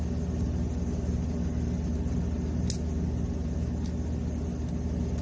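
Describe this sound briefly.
Steady low hum with a few sharp clicks from a crimping tool's stripping blade scoring and turning on the jacket of a Cat 6 UTP network cable.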